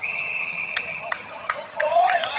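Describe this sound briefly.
Umpire's whistle at an Australian rules football match.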